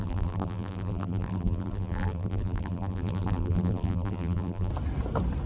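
Vehicle riding over a rough dirt road: a steady low rumble of engine and tyres, with irregular knocks and rattles from the bumpy ride.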